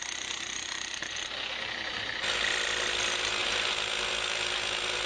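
Electric hammer tools working into a concrete foundation wall: chiselling at the concrete, then, from about two and a half seconds in, a rotary hammer drilling anchor holes through a steel pier bracket.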